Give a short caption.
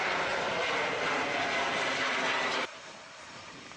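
Jet engines of an easyJet Airbus A320-family airliner running at taxi power close by.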